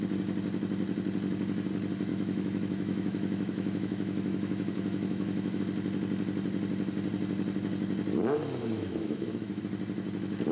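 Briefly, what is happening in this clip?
Kawasaki ZX-6R inline-four running through a loud Quill race exhaust, idling steadily just after a cold start.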